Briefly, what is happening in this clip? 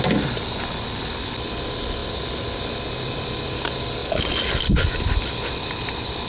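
Steady high-pitched chorus of insects in the background.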